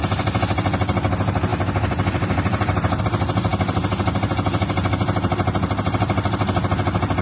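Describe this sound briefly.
Portable concrete mixer's engine running steadily, with a constant low hum.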